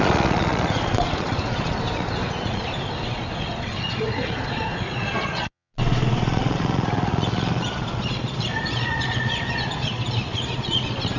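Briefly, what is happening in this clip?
A motor vehicle passing by.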